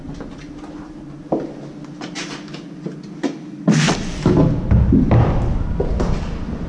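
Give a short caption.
A door being pushed open and handled: scattered knocks and clicks.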